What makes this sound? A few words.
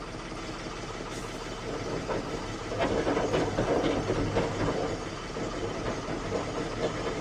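diesel engine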